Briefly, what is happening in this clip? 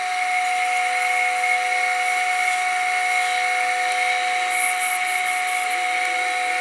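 Bandsaw running with a steady whine as its blade cuts a curve through a wood block fed by hand.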